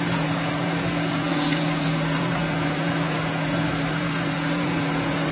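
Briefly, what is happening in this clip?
White wax-based colored pencil (Prismacolor Premier) rubbing lightly on paper, burnishing over the colored petals, with a faint scratch now and then. A steady low hum runs underneath.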